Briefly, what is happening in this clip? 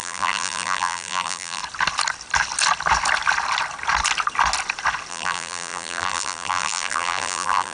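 Fast-flowing river water rushing and slapping against a kayak's hull right by the microphone.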